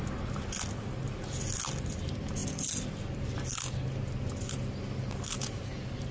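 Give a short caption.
Tortoise biting and crunching lettuce leaves.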